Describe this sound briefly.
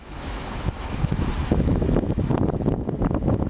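Handling noise from a handheld camera over a low steady rumble inside a car cabin.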